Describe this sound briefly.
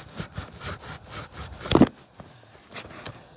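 Packing tape being peeled and ripped off a cardboard shipping box, with irregular scraping, crackling and rustling of the cardboard.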